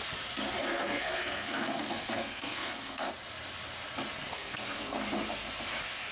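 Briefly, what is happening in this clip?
Chicken pieces sizzling in oil in a kadai as they are stirred and turned vigorously with a spatula while being dry-fried with spices (kosha). A few sharp clicks of the spatula against the pan stand out.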